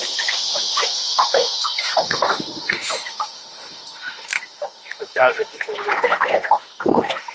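Lake water lapping and dripping in small irregular splashes against the boat, under a steady high hiss that fades out about three and a half seconds in.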